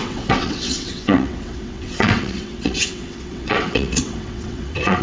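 Light, scattered knocks and clicks of kitchenware handled on a counter: about eight short taps spread over five seconds, the sharpest at the very start.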